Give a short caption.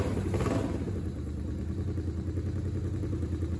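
A 1980 Yamaha XS400's air-cooled parallel-twin engine running for the first time after a rebuild.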